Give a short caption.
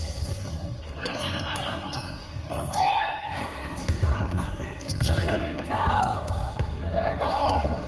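Basketball being dribbled and bounced on a wooden gym floor during live play, heard as repeated low thuds, with players' voices calling out across the hall.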